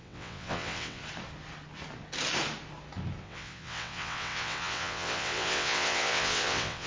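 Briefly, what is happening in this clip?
Sheets of cloth or paper being handled on a table.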